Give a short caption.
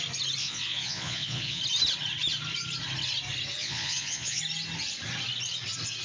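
Dense, continuous high twittering of many caged finches and other small cage birds chirping at once.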